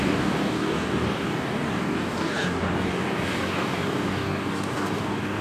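Motorcycle on the move: a steady engine drone under a wash of wind and road noise, with one brief high squeak about two and a half seconds in.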